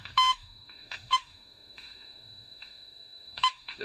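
Pro 210F filter tone probe giving three short, separate beeps as its tip is swept past the coaxial cables, over a faint steady high whine: it is picking up the tone generator's signal only in brief snatches, before it settles on the cable carrying it.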